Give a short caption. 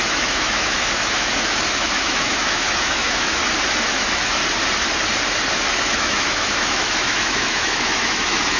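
Water splashing from bell-shaped fountain jets into a tiled pool.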